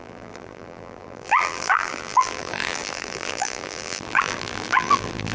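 Siberian Husky puppy giving a string of short, high yelps that rise in pitch, starting about a second in, the first three loudest, as it dashes off through dry brush and leaf litter with a rustling underneath.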